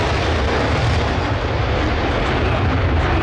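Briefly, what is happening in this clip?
Jet noise from a Sukhoi Su-57 twin-engine fighter in flight: a loud, steady rushing roar that holds for the whole stretch.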